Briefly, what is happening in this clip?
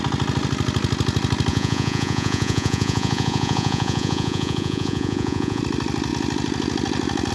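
Single-cylinder engine of a mini walk-behind tractor running steadily while it pulls a harrow through a flooded rice paddy, with a fast even chugging that swells and eases a little as it works.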